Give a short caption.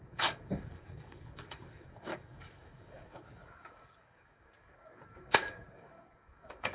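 A few sharp metallic taps and clicks as square steel tube is marked and center-punched on a steel bench.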